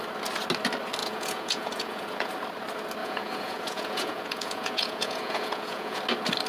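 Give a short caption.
Fresh green pea pods being split open by hand, giving short irregular crisp clicks and the patter of peas dropping into a stainless steel bowl, over a faint steady hum.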